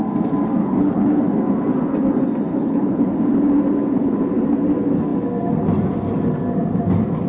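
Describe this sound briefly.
Tatra high-floor tram with trailer passing close on street track.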